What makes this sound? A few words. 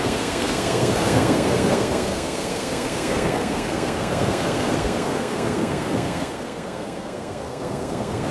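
ocean waves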